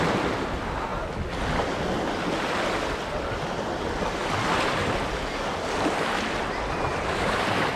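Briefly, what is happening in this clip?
Surf washing onto a beach, with wind buffeting the microphone.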